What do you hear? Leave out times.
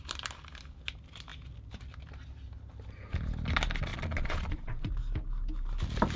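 Clear plastic packaging crinkling and rustling as a small brushless drone motor sealed in its bag is lifted from its cardboard box and handled.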